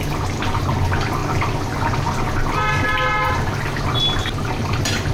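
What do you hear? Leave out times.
Chicken curry simmering and bubbling in an aluminium kadai over a gas burner.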